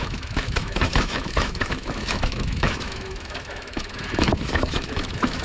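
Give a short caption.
Mountain bike ridden over a rough, technical trail: tyre noise over rocks and roots, with frequent irregular knocks and rattles from the bike.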